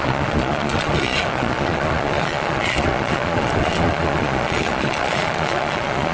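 A few brief soft rustles and scrapes as hands fold and roll a thin spring roll pastry wrapper on a tray, over a steady background hiss.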